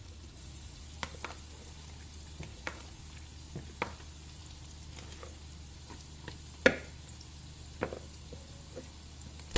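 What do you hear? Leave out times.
Scattered sharp clicks and knocks of a wooden spoon and a plastic bowl of soaked sotanghon noodles being handled, over a steady sizzle of frying.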